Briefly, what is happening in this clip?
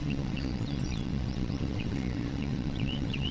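Wind rumbling steadily on the microphone.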